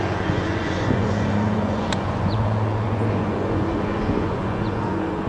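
Diesel locomotives of an approaching freight train heard from far off: a steady low engine drone with a faint airy hiss, and one sharp tick about one and a half seconds in.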